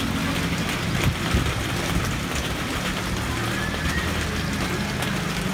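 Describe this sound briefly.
Steady rain falling.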